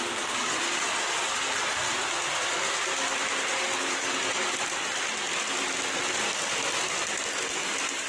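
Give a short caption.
KATO E259 series model train running along the track.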